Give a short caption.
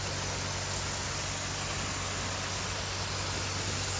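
Trailer-mounted diesel engine-driven flood pumps running together, a loud, steady engine drone as they pump floodwater.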